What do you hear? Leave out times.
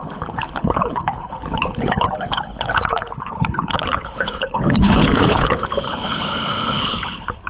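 Scuba diver breathing through a regulator underwater.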